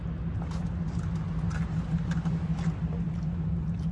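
Small clicks and scrapes of a plastic fork picking at noodles in a styrofoam take-out box, with some chewing, over a steady low hum.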